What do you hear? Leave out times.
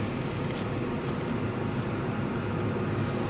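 Steady rumbling outdoor noise that slowly gets a little quieter, with a few faint ticks.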